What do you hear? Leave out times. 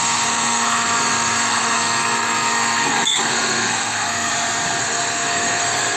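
Handheld electric heat gun running steadily.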